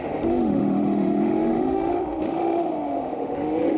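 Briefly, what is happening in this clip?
Enduro dirt bike engine ridden off-road, its pitch rising and falling again and again as the throttle is opened and closed, with some clatter from the bike over the rough ground.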